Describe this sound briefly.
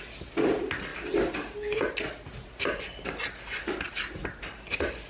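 Chef's knife slicing and dicing raw sweet potato on a cutting board.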